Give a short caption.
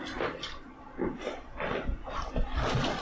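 Irregular light knocks and rustling as someone rummages by hand through a storage ottoman, searching for a cable.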